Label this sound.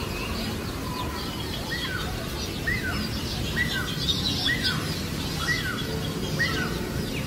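animal calls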